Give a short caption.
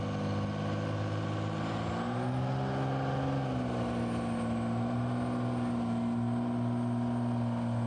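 Dodge Ram dually's Cummins turbodiesel pulling a weight-transfer sled under heavy load. The engine note holds steady.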